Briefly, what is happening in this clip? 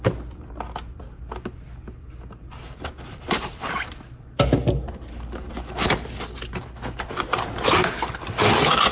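Cardboard blaster box being slit open with a folding knife and handled: tearing, scraping and knocks of the box.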